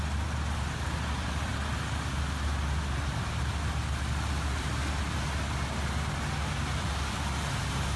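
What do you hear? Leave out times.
Traffic driving through standing floodwater on a wet road: cars, taxis and motorcycles passing with their engines running and tyres swishing through the water. The sound is steady, with no single loud event.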